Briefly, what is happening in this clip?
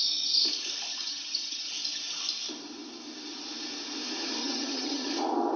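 Built-in nature sounds of a 4moms Mamaroo baby seat playing through its small speaker.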